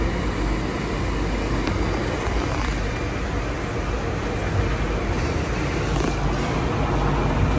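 Steady low rumble of vehicle noise, even throughout with no distinct events.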